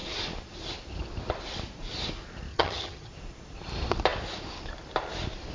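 Chalk drawing straight lines on a chalkboard: a series of short scraping strokes, with a few sharp taps as the chalk strikes the board.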